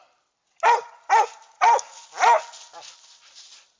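Treeing Mountain View Cur barking up a tree: four loud barks about half a second apart, starting about a second in. This is a dog baying treed at a squirrel.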